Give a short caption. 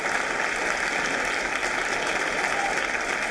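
Audience applauding in an auditorium.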